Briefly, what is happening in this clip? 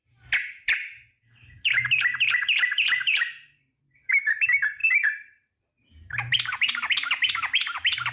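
Yellow-vented bulbul (trucukan) singing a long run of rapid, chattering phrases.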